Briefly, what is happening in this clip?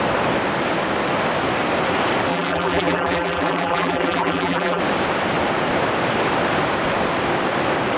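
Fast, muddy river rushing over rapids and boulders: a steady, even roar of white water.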